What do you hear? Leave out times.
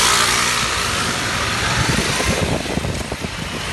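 Road traffic heard from a moving vehicle: engines running.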